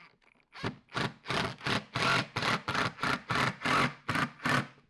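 Cordless Ridgid 18V impact driver running in a rapid series of short bursts, about three a second, driving the mounting screws of a ski binding's toe piece into the ski.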